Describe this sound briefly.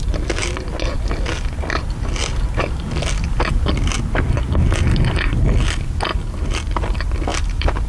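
Close-miked mouth chewing a sticky Rice Krispies treat: a soft, steady run of small crisp crackles and wet mouth clicks.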